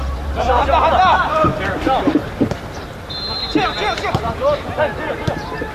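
Soccer players shouting short calls to each other across the pitch during open play, in bursts of several voices. About halfway through a thin, steady high tone sounds briefly.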